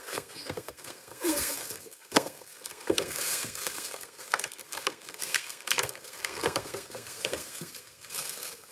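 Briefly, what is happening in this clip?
Pokémon card packaging, plastic wrapping and cardboard, crinkling and rustling in irregular bursts as it is handled and opened, with sharp handling clicks and knocks close by.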